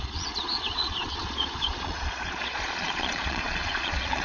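A lost bird chick peeping: a quick series of high, wavering peeps in the first two seconds, then a few fainter ones near the end. Underneath runs the steady rush of the stream and a low rumbling.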